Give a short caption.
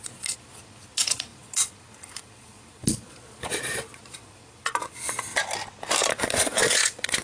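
Scattered small clicks and knocks of a hard plastic display base and clear plastic display case being handled, starting with a small screwdriver working at a screw in the base. The clatter comes more often and louder late on, while the clear cover is handled.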